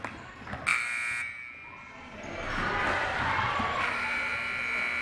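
Gymnasium scoreboard buzzer sounding: a short blast about a second in, then a longer steady blast starting about four seconds in, with voices in the hall between.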